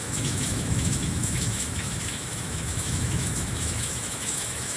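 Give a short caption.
Heavy rain falling steadily.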